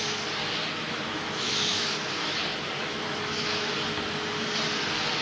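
Taski Vento 8 commercial tub vacuum cleaner running steadily, a rushing hiss over a faint steady hum. The hiss swells every second or two as the floor tool is worked back and forth over a rug.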